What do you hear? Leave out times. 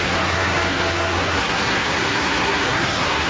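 Narrowboat's diesel engine running steadily at low revs.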